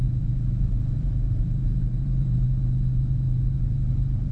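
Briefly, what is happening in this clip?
Piston-engine training helicopter's engine and rotor drone, heard inside the cockpit: a loud, steady low hum that holds level, with the engine pulled to maximum power for a maximum performance takeoff.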